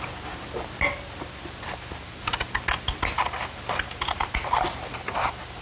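Scissors cutting paper: one sharp click about a second in, then a quick run of crisp snips over the next three seconds.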